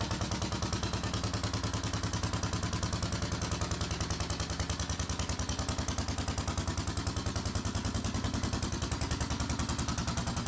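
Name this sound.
tractor engine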